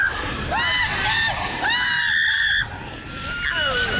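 Two riders on a reverse-bungee slingshot ride screaming and shrieking with laughter in short rising-and-falling cries, with one long high scream held just under a second about halfway through, over a steady wind rumble on the onboard microphone.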